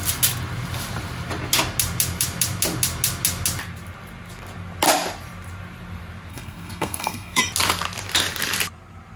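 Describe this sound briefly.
Kitchen handling sounds: dishes and utensils clinking and tapping over a steady low hum, with a quick run of light clicks.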